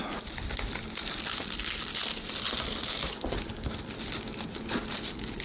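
Thin plastic protective sleeve crinkling and rustling as hands peel and pull it open, with many small crackles.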